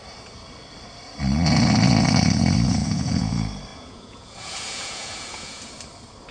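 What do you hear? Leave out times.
A man snoring in his sleep.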